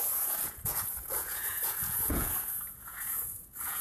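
Loud, uneven rushing noise on a handheld phone's microphone held close to the face, with a low thump about two seconds in.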